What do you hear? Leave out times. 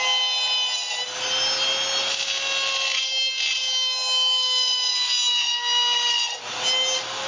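Shop vacuum running as a steady hiss through its open hose.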